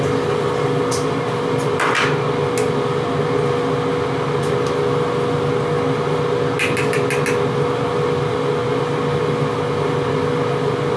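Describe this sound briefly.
A steady mechanical hum with one constant tone.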